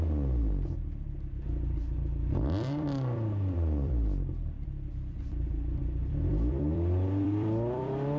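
Toyota AE86's 4A-GE twin-cam four-cylinder is revved while parked, heard through a SACLAM exhaust with a high-pitched note. There is a quick blip that falls off at once, a sharp blip about two and a half seconds in, then a longer climb from about six and a half seconds in that peaks near the end and drops back.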